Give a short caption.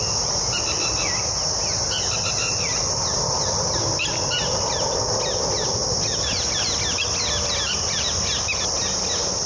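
Steady high-pitched drone of insects in a field.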